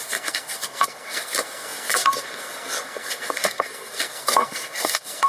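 Edelrid climbing knife sawing through a single climbing rope laid on a wooden board: repeated scraping strokes with many sharp clicks, some ringing briefly, as the blade works through the fibres and meets the wood.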